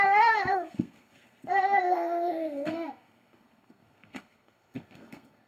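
A toddler babbling: two long, high-pitched vowel calls of about a second each, followed near the end by a few faint knocks.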